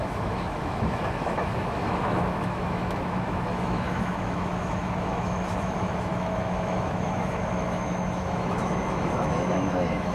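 Keio 1000 series electric train heard from inside the car while running between stations: a steady rumble of wheels on rail with a couple of clicks about half a second in. A thin high steady whine comes in about three and a half seconds in.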